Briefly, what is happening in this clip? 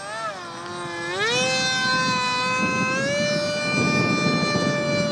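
Radio-controlled model F-15K jet flying overhead.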